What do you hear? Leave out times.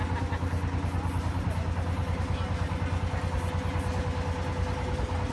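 Tour riverboat's engine running steadily under way: a loud, constant low drone with an even, rapid pulsing and a steady hum above it.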